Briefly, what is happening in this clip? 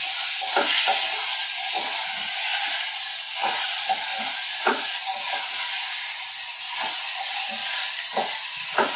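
Chopped okra frying in oil in a clay pot, with a steady sizzle, stirred with a wooden spatula that scrapes and knocks against the pot.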